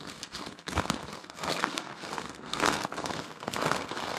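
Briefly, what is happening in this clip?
Baking paper crinkling and rustling as a small travel iron is slid and pressed over it and a hand holds it flat.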